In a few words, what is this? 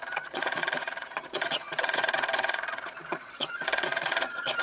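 hand plane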